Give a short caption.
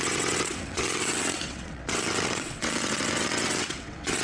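Jackhammer breaking up asphalt in a pothole, running in about six short bursts of rapid blows with brief pauses between.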